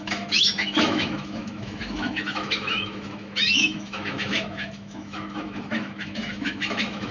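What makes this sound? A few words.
canary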